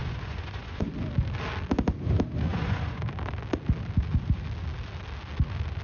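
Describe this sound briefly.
Aerial fireworks bursting overhead: a rapid, irregular series of sharp bangs and crackles, packed closely together at times.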